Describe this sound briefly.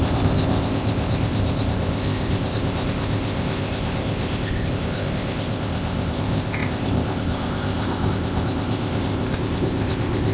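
Robinson R44 helicopter's piston engine and rotor running at ground idle: a steady low drone with a fast, even pulse.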